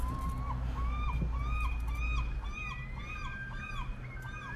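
Birds calling: a run of about eight short, arched, clear call notes, roughly two a second, with a second bird's higher notes overlapping, over a steady low rumble.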